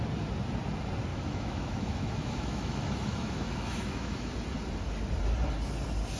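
Steady low rumble of a tram running away along its track, mixed with street noise over wet roads.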